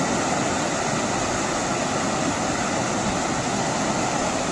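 Shallow river water rushing steadily over a row of boulders, an even rush of running water that does not change.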